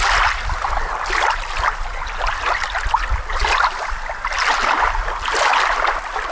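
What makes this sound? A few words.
water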